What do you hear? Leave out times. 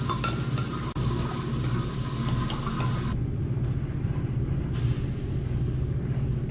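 A metal spoon stirring liquid in a glass measuring jug.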